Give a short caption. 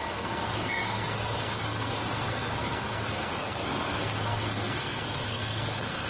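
Diesel freight locomotive's multi-chime air horn sounding two long blasts, a short one and a final long one.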